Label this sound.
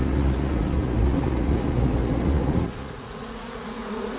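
honeybee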